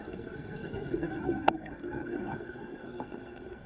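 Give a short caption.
Underwater recording of a diver propulsion scooter's motor whining steadily.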